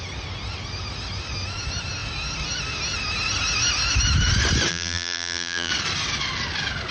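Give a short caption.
Maisto Ford Bronco Sasquatch RC truck's electric drive motors whining as it drives, the pitch rising and falling again and again.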